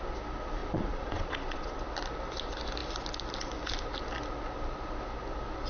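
A soft knock about a second in, then faint crinkling and rustling of a crumpled towel as excess damper grease is wiped off small helicopter-head parts and fingers.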